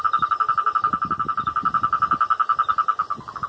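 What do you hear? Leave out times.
Breeding chorus of many toads and frogs calling together at night in a pond.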